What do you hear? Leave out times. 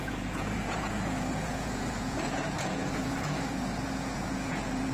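Excavator's diesel engine running steadily under load.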